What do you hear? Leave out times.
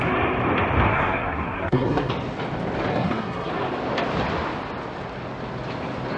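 Cat 390F excavator's Cat C18 diesel engine running under load while its hydraulic demolition jaw crunches and breaks reinforced concrete. Rubble rumbles and crashes down throughout, with several sharp cracks.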